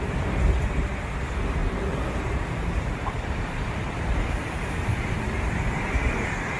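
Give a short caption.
Steady city road traffic: a continuous low hum of cars and other motor vehicles running along a busy street.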